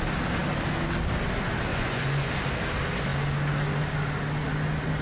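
A motor vehicle's engine running: a steady low hum comes in about one and a half seconds in and holds, over a constant outdoor rumble.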